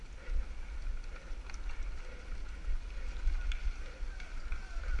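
Mountain bike ridden fast over a dirt trail, heard from a handlebar camera: steady wind rumble on the microphone with tyre and frame rattle, and one sharp knock near the end.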